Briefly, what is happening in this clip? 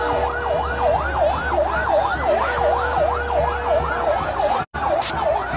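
A large crowd cheering and shouting over a fast, repeating rising-and-falling siren wail, with a held horn-like tone that sounds on and off.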